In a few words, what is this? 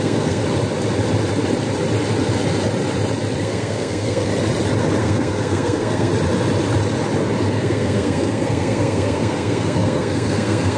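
flowing water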